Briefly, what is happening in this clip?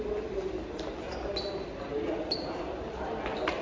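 Quick footfalls and thuds on a gym floor with a few brief shoe squeaks, from people running an agility ladder drill. Voices chatter underneath in an echoing hall.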